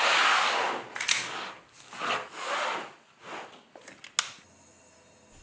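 Handling sounds of a wooden ware board of leather-hard clay bowls being moved: a rustle at the start, then a series of soft scrapes and knocks, with a sharp click about four seconds in.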